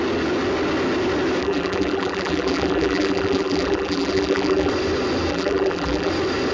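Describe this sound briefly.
Space Shuttle solid rocket booster in powered ascent, heard from a microphone on the booster: a loud, steady roar of rocket thrust with a high, constant whine running through it.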